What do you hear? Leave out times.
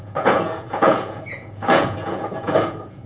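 Wing Chun wooden dummy (mook jong) knocked by forearms, hands and kicks: sharp wooden clacks of its arms and leg in quick, irregular runs with brief pauses.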